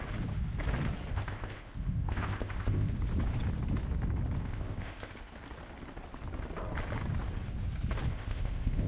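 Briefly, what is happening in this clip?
Heavy wind buffeting the microphone as a mountain bike rides a trail at speed, a loud continuous rumble. Frequent knocks and rattles come through it, from the bike going over rough ground.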